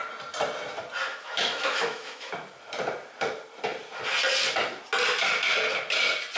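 Glass bowl of a ceiling light scraping and clinking against the fixture's ceiling base as it is fitted into place, in irregular knocks and rubs that are loudest in the second half.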